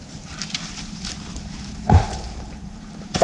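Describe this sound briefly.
Split firewood pieces clunking against one another as they are handled and stacked.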